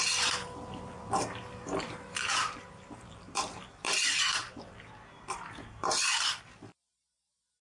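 Metal spatula scraping and knocking against a black iron wok while stirring macaroni on high flame, in a string of irregular strokes. The sound stops abruptly about six and a half seconds in.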